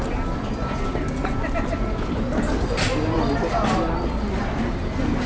Jardín Allende, Obregon, León, Gto., Mexico - Mercado tianguis del Barrio o centro comercial Allende y jardín.
Walking around the market, tianguis and plaza Jardín Allende.
It was a Tuesday, day that the tianguis is working together to the market that works every day.
There are many businesses like a tortilla, butcher, fruit shops, and also clothes, stamen, dolls stands, and people. And much more.
I made this recording on February 18th, 2020, at 2:38 p.m.
I used a Tascam DR-05X with its built-in microphones and a Tascam WS-11 windshield.
Original Recording:
Type: Stereo
Paseando por el mercado, tianguis y plaza de Jardín Allende.
Fue un martes, día en que el tianguis está trabajando junto al mercado que está todos los días.
Hay muchos negocios como tortillería, carnicería, frutería, y también puestos de ropa, de muñecas, de estambre y mucha gente. Y mucho más.
Esta grabación la hice el 18 de febrero 2020 a las 14:38 horas.